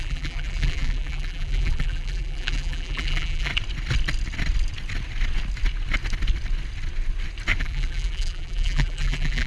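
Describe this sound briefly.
Mountain bike ridden fast along a dirt forest trail, heard from a chest-mounted camera: a steady low rumble and hiss of tyres on the dirt and air rushing past, with the bike rattling and scattered clicks and knocks over the bumps.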